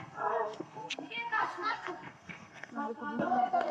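Several boys shouting and calling out to each other during an outdoor ball game.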